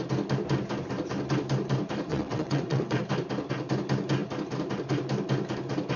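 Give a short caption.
CNY E900 computerized embroidery machine stitching out a design, its needle bar running in a rapid, even stitch rhythm as the embroidery unit moves the hoop.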